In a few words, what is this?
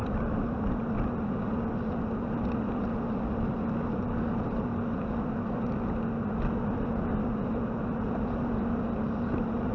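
excavator engine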